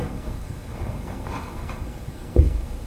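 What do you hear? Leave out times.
A handful of soft knocks and taps from hands handling raw sausage links and cooking string on a wooden cutting board.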